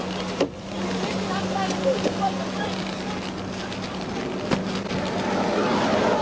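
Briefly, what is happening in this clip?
Police dash-camera audio: indistinct, muffled voices over a steady hum and wind and road noise.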